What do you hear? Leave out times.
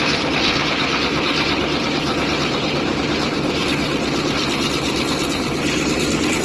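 EMD 567-series two-stroke, Roots-blown diesel locomotive engine under way.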